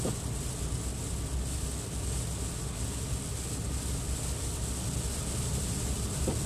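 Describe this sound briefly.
Steady in-cabin road noise of a car driving on a wet, slushy highway: tyre hiss from the wet pavement over a low engine and road hum.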